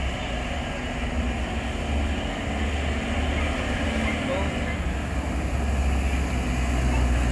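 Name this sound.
street ambience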